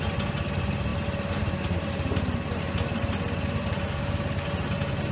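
Asphalt mixer's engine running steadily at idle, a low even hum with a steady higher whine over it that fades near the end, as the machine starts up ahead of the burner lighting.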